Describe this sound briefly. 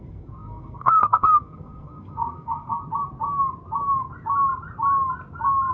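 Zebra dove (perkutut) singing.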